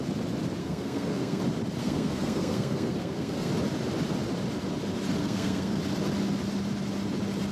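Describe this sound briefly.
A motorboat engine drones steadily, with a hum that drifts slowly in pitch, under a haze of wind on the microphone.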